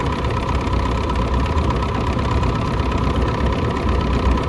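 BERNINA 475 Quilter's Edition sewing machine running at a steady speed, sewing a decorative asterisk stitch with a wing needle through fabric. A steady motor whine sits under the rapid needle strokes.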